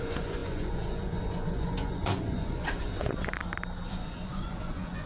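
Steady low rumble and hum of an M7 railcar, with a sharp knock about two seconds in as the plastic toilet lid is lifted and knocks back, then a few light rattles.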